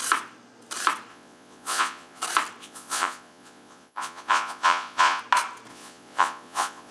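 Chef's knife chopping an onion on a wooden cutting board: separate knocks of the blade on the board, slow at first, then quicker, about three a second, from about halfway through.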